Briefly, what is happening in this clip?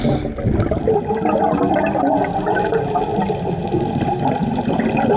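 Scuba regulator breathing heard underwater through a camera housing.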